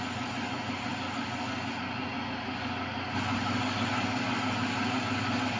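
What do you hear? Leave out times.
Gravity-feed paint spray gun laying the colour coat onto a car bumper: a steady hiss of compressed air.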